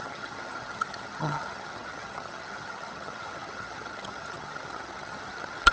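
Heavy rain pouring steadily as an even hiss, with a sharp click near the end.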